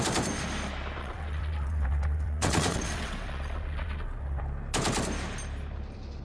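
Three short bursts of fire from an M2 Browning .50-calibre heavy machine gun, about two and a half seconds apart, over a steady low rumble.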